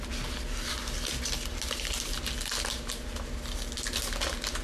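Chocolate bar wrapper crinkling in the hands, a run of irregular crackles, over a low steady hum.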